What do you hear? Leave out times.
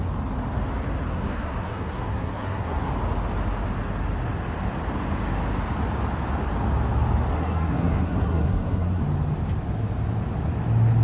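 Street traffic.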